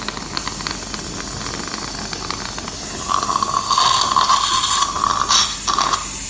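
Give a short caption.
Dental saliva ejector suction hissing steadily.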